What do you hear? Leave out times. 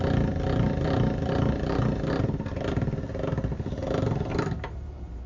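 Hand-cranked stainless steel pasta machine with a spaghetti cutter attachment being turned, its gears and rollers rattling steadily as a sheet of dough is cut into spaghetti.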